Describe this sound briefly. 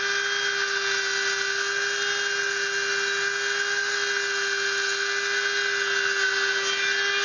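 Harbor Freight hot air plastic welder running steadily: its blower motor gives a constant whine over a rush of hot air.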